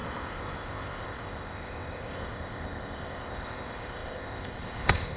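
Lob wedge striking a golf ball: one sharp, short click about four and a half seconds in, over a faint steady background hum.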